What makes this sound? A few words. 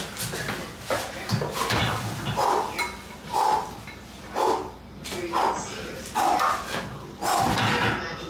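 exertion breathing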